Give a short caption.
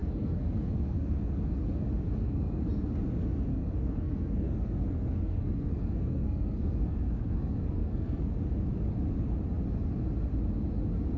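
Jet airliner landing, heard from inside the cabin over the wing: a steady rumble of engines and airflow on final approach.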